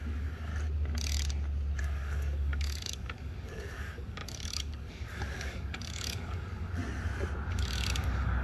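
Rotating assembly of a 387 stroker short block being turned over slowly by hand with a wrench on the crankshaft: a quiet mechanical sound with sharp clicks every second or so as the tool is worked and the crank, rods and pistons go round.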